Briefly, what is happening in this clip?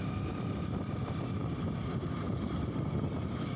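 Motorcycle running at a steady cruise while riding, mixed with a steady rush of wind on the microphone.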